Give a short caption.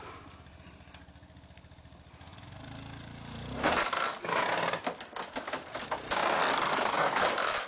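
Linhai Allroad 300 ATV's single-cylinder engine running steadily while it pulls down a wooden shed wall.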